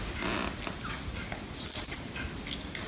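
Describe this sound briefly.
Two small dogs, a Yorkie and a Shih Tzu-cross puppy, play-wrestling on a wooden floor: faint scuffling and claw taps.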